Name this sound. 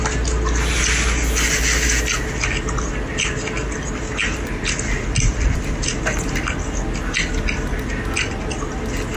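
clicks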